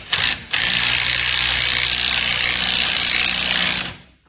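Cordless power tool driving a fastener on a car's wheel hub, undoing an old factory wheel spacer. It gives a few short bursts, then runs continuously for about three seconds and stops.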